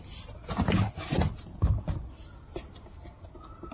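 Handling noise from a plastic fish-camera monitor and its hard carrying case: rubbing and rustling, with three sharp knocks between about one and two seconds in, then quieter handling.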